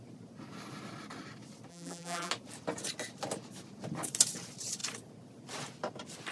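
Pencil scratching along a ruler on paper, then paper pattern pieces rustling and sliding on a wooden tabletop, with quick irregular taps and clicks as the ruler and paper are handled; the sharpest tap comes about four and a half seconds in.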